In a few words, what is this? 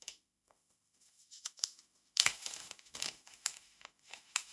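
plastic bag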